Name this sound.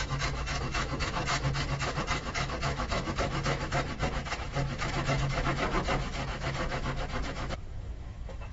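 hand saw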